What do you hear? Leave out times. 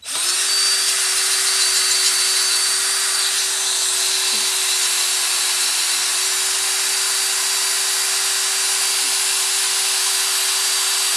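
Cordless drill running steadily under load as it drills out a rusted screw head on a window pivot bar, using a dull bit.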